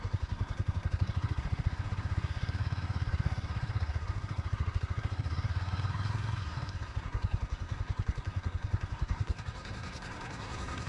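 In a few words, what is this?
motorcycle engine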